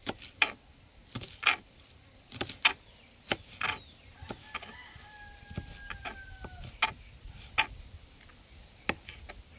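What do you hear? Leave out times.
Knife chopping seasonings.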